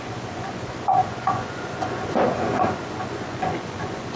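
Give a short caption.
Wooden spoon knocking and scraping against a nonstick frying pan while stirring fried almonds and pine nuts: irregular light taps.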